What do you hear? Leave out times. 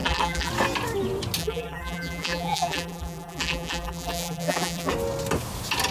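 Metal hand tools clicking and knocking on the front brake caliper bolts of a 1985 Toyota Corolla AE86 as a long wrench is fitted and worked to remove the caliper: a string of sharp, irregular clicks.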